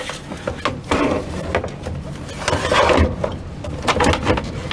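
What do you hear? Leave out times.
Plastic housing of an electric tankless water heater being handled after opening.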